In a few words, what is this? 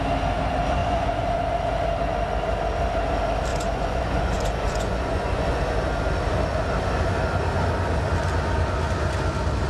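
freight train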